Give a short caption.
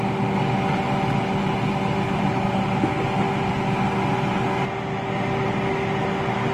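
Steady hum of a kitchen appliance's fan motor.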